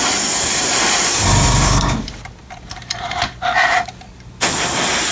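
Airbrush hissing as it sprays very thin, heavily diluted paint. It cuts off about one and a half seconds in, leaving a pause with a few faint clicks, and starts hissing again about four and a half seconds in.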